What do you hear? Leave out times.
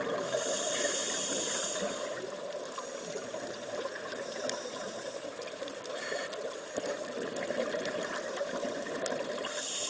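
Underwater noise heard through the camera's housing.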